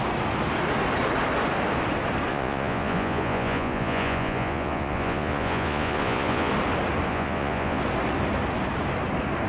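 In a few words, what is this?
waves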